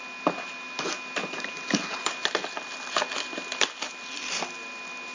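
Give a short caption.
Crinkling, crackling and tapping of packaging as a sealed box of trading cards is unwrapped and opened by hand, in irregular short crackles and clicks.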